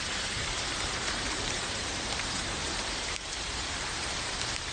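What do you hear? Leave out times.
Steady rain falling: an even hiss of rain on a surface, with a few sharper drop ticks.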